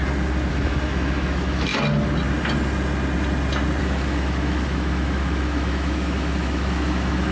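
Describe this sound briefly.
Takeuchi TB285 tracked excavator's diesel engine running at a steady speed while the boom and bucket are worked. A handful of short, sharp metallic clanks from the arm and machine sound over it.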